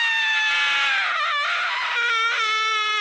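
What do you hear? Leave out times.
Jump-scare screamer sound: a very loud, shrill scream that cuts in suddenly. It goes on as long shrieking wails with a few short breaks.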